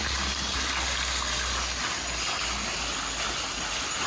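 Steady rush of flowing, splashing water in a hot spring pool, with a low rumble that drops away about two seconds in.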